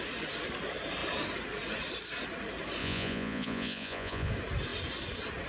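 Hands rubbing and scraping over whole raw fish lying on a large leaf, in several separate scraping strokes.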